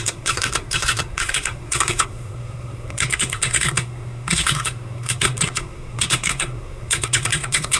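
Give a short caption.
Keychron K6 wireless mechanical keyboard with red linear switches being typed on: rapid runs of keystroke clacks in bursts, broken by short pauses.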